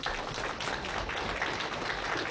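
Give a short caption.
Audience applauding.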